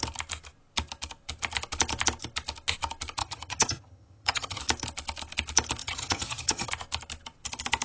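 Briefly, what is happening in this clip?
Touch-typing on an IQUNIX A80 Explorer 80% mechanical keyboard with clicky Cherry MX Blue switches, sitting on a bare desk: a fast, continuous patter of keystrokes broken by a few brief pauses.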